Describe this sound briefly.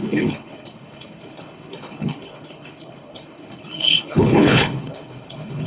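Low steady cabin and street noise from a vehicle crawling in slow town traffic, broken by a few short louder noises.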